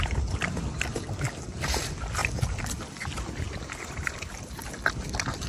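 Goats and pigs eating scattered greens in leaf litter close by: irregular chewing crunches and small clicks.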